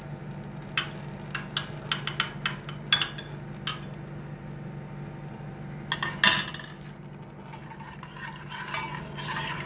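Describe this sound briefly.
Metal spoon stirring a yogurt-and-egg soup batter in a stainless steel pot, clinking and scraping against the pot's sides and bottom. It comes in several louder flurries of clinks.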